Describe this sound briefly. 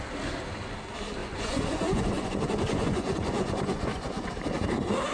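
Electric dirt bike ridden off-road: its motor and chain drive whine, rising and falling in pitch with the throttle.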